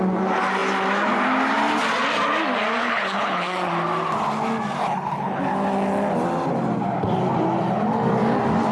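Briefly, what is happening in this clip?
Drift cars sliding: engines revving hard, their pitch rising and falling, with tyres squealing as they slide.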